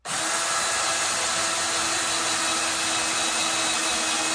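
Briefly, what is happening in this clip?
Cordless drill running, boring a 3/16-inch hole into a handlebar tube.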